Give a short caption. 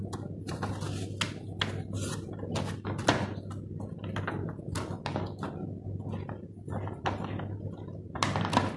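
A sheet of white paper being handled, folded and creased by hand: frequent short, irregular crinkles and rustles, over a faint steady low hum.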